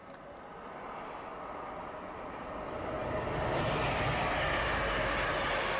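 Passenger train approaching and passing close by at speed: a rushing roar of wheels on rail that builds steadily and is loudest over the last couple of seconds.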